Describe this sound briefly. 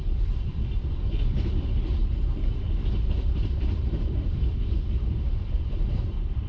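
Steady low rumble of a passenger railway carriage running along the track, heard from inside the carriage at the window.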